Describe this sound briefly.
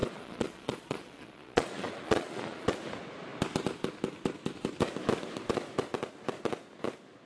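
A 133-shot fireworks cake with 30 mm and 55 mm tubes firing in rapid succession: a dense string of sharp launch thumps and shell bursts.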